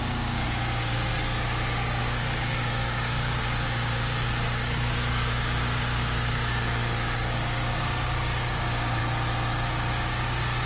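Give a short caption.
Kohler 5E 5 kW gasoline marine generator being started.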